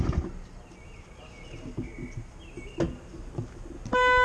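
Motorcycle engine running, which stops about half a second in and leaves faint outdoor ambience with a few small chirps and a click. Near the end a steady beep with a clear pitch sounds for just under a second.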